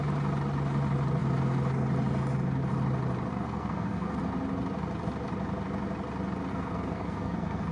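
Off-road 4x4 engines running slowly in a convoy. A steady low engine drone whose clearest tone drops away about three and a half seconds in, leaving a lower, rougher running sound.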